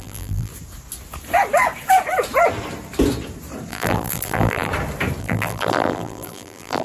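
Working sheep dog giving a series of short barks at a mob of sheep, with a wavering whine about one and a half seconds in.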